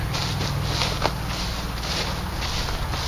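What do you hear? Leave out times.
Footsteps walking across a grass lawn.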